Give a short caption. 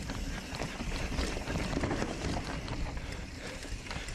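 Mountain bike rolling fast down a rocky dirt trail: continuous tyre rumble and bike rattle with frequent small knocks, under wind noise on the camera's microphone.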